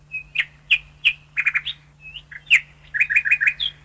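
Small bird chirping: a string of short, high chirps, ending in a quick run of about five.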